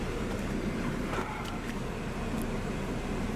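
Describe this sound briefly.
Steady hum inside a coach cabin, with the bus engine and ventilation running and indistinct voices underneath.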